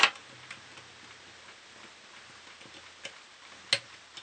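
Hand-fitting of small metal parts on a motorcycle rear brake pedal and footpeg bracket. There is a sharp metal clatter right at the start, then a few light, separate clicks as the pin at the bottom of the pedal linkage is fitted.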